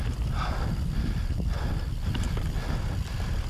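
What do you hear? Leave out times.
Mountain bike descending a bumpy dirt trail: wind buffets the microphone in a steady low rumble, over which the bike rattles and knocks irregularly as it hits roots and bumps.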